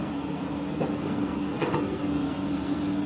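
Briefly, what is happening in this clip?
Steady idling engine drone.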